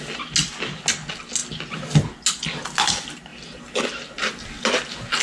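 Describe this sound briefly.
Eating sounds at close range: chewing and lip smacks, with scattered sharp clicks of fingers and food against plates and bowls as a meal is eaten by hand.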